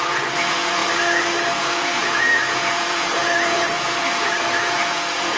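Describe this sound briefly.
Small hobby CNC router at work, its handheld rotary-tool spindle running at high speed with a steady whirring hiss as the bit routes a groove in a plywood board. A few steady machine tones under it grow and fade as the machine moves.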